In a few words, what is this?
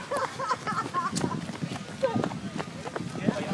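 footsteps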